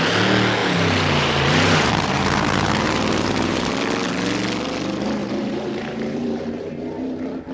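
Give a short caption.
Supercharged front-engine dragster's engine running hard at high revs.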